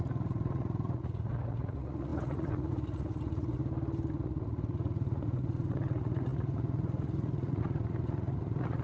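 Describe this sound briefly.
Royal Enfield Classic 350's single-cylinder engine running steadily as the motorcycle rides over a rough, broken road, with light rattles from the bike jolting over bumps.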